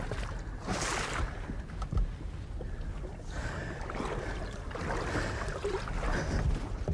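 Knocks and scuffs of a man in waders climbing into a heavy wooden rowing boat: boots and hands bumping and scraping against the wooden hull, with a sharp knock near the end.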